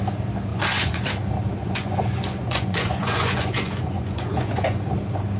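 Greaseproof paper crinkling and spinach leaves rustling as hands press the vegetables down into a lined baking tray, in short irregular bursts, the loudest about a second in.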